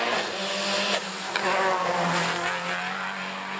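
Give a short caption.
Race car engine at full throttle on a hill climb, its pitch climbing and dropping back at each upshift.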